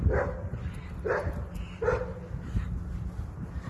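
A dog barking three times, about a second apart.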